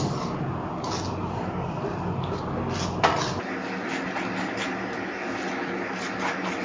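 A metal spoon stirring thick Mysore pak batter around an aluminium kadai: a steady rubbing scrape against the pan, with a few light clicks of the spoon on the metal.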